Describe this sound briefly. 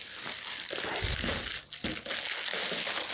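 Clear plastic wrapping bag crinkling and rustling as it is pulled up off a slow juicer's motor base, with a few dull low bumps from handling.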